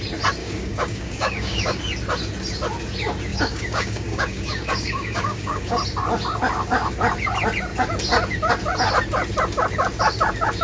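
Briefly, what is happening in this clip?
Penned young partridges and a chicken calling: many short chirps and clucks.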